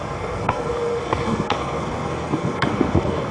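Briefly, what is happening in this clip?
A basketball bounced on an asphalt court as it is dribbled.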